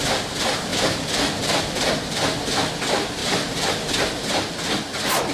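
Mill water wheel turning, with a steady rhythmic clatter and splash of about three beats a second.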